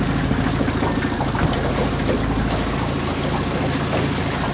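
Small motorboat's engine running steadily at low speed, a constant low hum with water noise over it.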